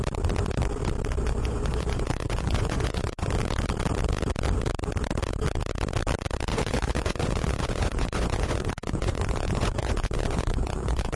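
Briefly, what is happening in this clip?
E-bike with a Crystalyte 5303 hub motor riding at speed on a paved street: loud, steady wind rush and road noise, with a faint whine from the hub motor that comes and goes.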